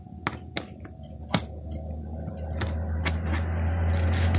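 Thin metal pry tool clicking and scraping against a phone's frame as the display is pried loose: three sharp clicks in the first second and a half, with lighter ticks around them. Under it a low hum with a rushing noise grows steadily louder through the second half.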